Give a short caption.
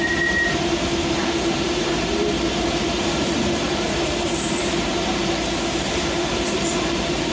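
Docklands Light Railway train running along the track, heard from inside the front of the car: a steady rumble of wheels on rail under a constant hum.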